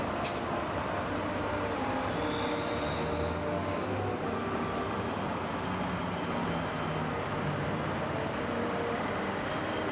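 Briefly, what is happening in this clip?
Schlüter tractor diesel engines running steadily.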